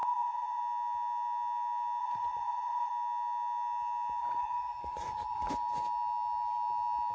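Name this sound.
alert tone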